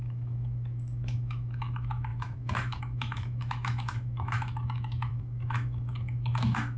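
Typing on a computer keyboard: a run of quick, irregular keystrokes starting about half a second in, over a steady low hum.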